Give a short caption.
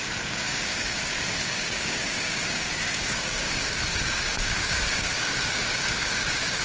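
Creek water spilling over low rock-ledge cascades, a steady rushing and splashing.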